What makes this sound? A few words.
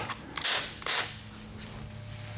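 weld cleaner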